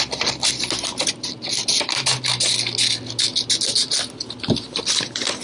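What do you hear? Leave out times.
Stiff white paper being handled and cut apart.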